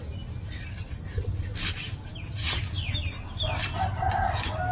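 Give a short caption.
A large machete-style knife chopping the green husk off a young aromatic coconut, about six sharp, separate strikes spaced unevenly, trimming it down to the white husk. A rooster crows and chickens cluck in the background.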